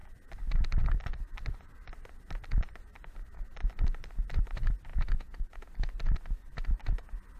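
Irregular knocks and rattles, several a second, of a bicycle and its mounted camera jolting over a rough dirt path.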